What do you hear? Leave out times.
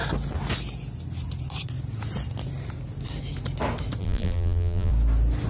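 Handling noise from a phone being touched and moved by a small child: scattered clicks, taps and scrapes of fingers on the phone near its microphone.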